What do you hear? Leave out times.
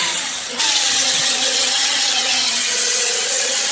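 Handheld angle grinder with a sanding pad running against wood, its motor whine rising and falling in pitch as it is pressed and moved over the surface.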